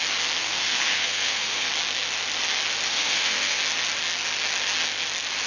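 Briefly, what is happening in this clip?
Spark-gap Tesla coil running with a steady, hissing crackle from its static copper-pipe spark gap and the streamers off the toroid, over a steady low hum from the 8 kV neon sign transformer supply.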